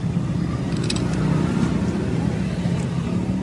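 Steady low engine hum from a motor vehicle running nearby, with a few short clicks over it.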